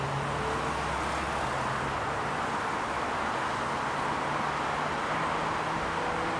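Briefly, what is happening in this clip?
Steady roar of a small twin-engine business jet's engines on the runway, mixed with road traffic and a low engine hum.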